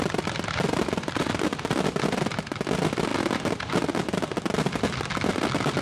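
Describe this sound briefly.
Zambelli professional fireworks display: a dense barrage of aerial shells bursting and crackling in rapid, overlapping succession.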